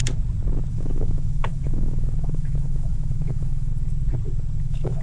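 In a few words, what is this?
fish splashing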